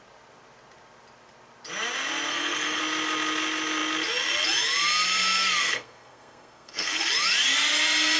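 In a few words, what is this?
cordless drill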